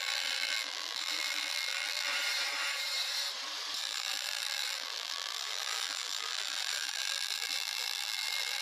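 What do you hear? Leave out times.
Angle grinder with a 125 mm diamond combination blade grinding the edge of a granite slab.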